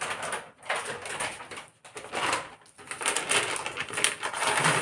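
Packaging rustling and crackling as it is handled, in bursts with short pauses about one, two and three seconds in.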